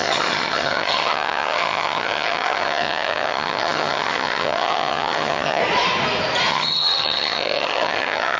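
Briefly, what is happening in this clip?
Spectators talking in a gymnasium during a basketball game, with the ball bouncing on the hardwood court.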